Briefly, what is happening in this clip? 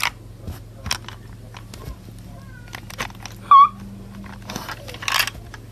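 Plastic toys clicking and knocking as they are handled and moved over a fabric blanket.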